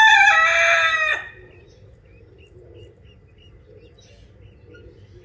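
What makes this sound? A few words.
rooster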